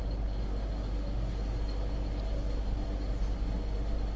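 Steady hum and hiss of the recording's background noise, unchanging throughout, with no distinct sound events.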